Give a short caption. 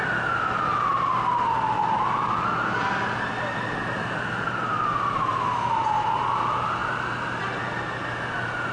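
Emergency vehicle siren wailing, starting low and winding up.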